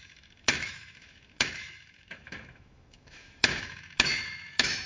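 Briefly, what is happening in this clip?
Gunshots: two shots, a pause, a few more.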